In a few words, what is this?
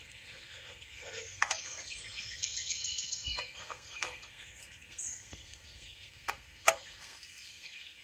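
birds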